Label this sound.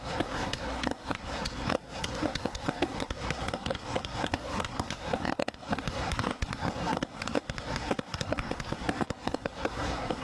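fireworks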